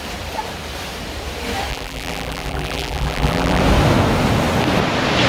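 Wind and open-ocean waves heard from aboard a sailing catamaran under way, with wind buffeting the microphone; the rush swells louder about three and a half seconds in.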